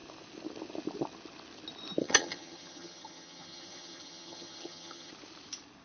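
Steam hissing and water bubbling in a wooden steamer as its wooden lid is lifted off, with a sharp wooden knock about two seconds in.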